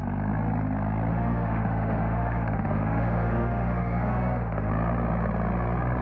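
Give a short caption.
Tractor diesel engine running steadily, a loud, even drone with no change in speed.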